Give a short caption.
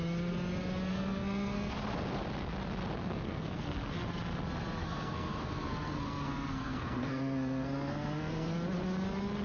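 Onboard sound of a Rotax 125 DD2 EVO two-stroke kart engine at racing speed, its revs climbing on the straights and falling into the corners several times over.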